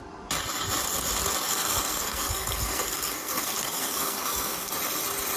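Electric welding arc hissing and crackling steadily for about five seconds, starting and stopping abruptly: a repair weld on the quad bike.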